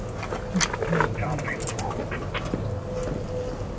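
Indistinct shouting from several men at a distance, in short scattered calls, over a faint steady hum.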